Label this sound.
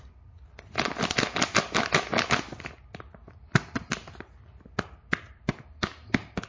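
plastic wrap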